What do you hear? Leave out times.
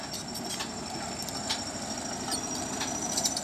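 Crawler tractor's diesel engine running steadily under load as it pulls a plow blade through the ground, with a thin high whine that drifts slowly up and down in pitch and scattered sharp clanks.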